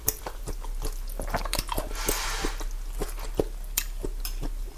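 Close-miked chewing of a mouthful of kuay jap noodle soup (pork, meatballs, noodles), a run of short wet mouth clicks and bites, with a brief rushing noise about two seconds in.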